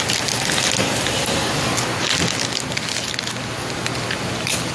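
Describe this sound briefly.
Someone chewing a burger close to the microphone: a run of small wet clicks and crackles from the mouth, over a steady low hum.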